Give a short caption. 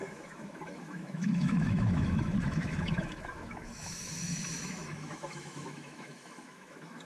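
Scuba diver breathing underwater through a regulator.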